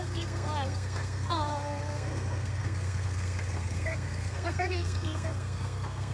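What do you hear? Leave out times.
Hayride tractor engine running with a steady low drone as it pulls the wagon, with people's voices and a child's voice over it.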